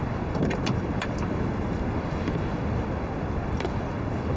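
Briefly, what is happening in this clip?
An old car's engine running low and steady.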